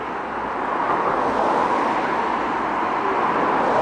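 Road traffic noise: a steady rush of passing vehicles that swells toward the end, as a car comes closer.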